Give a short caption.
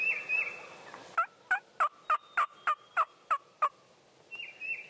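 Wild turkey gobblers gobbling several times, each gobble a quick rattling burst of notes.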